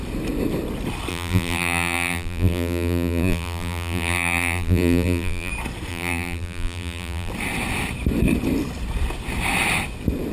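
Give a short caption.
Stand-up paddle strokes in calm water.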